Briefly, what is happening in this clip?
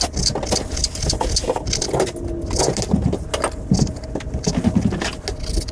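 Chef's knife chopping thawed fish fillets into small cubes on a plastic cutting board: irregular taps of the blade against the board.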